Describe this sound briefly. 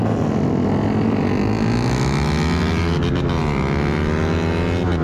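Yamaha R15 V3's single-cylinder engine heard from on board, revving up and dropping back over and over as the bike accelerates and slows through the course.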